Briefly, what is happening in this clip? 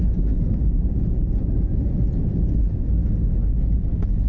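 Cabin noise of a jet airliner landing: a steady, loud low rumble of engines and airflow.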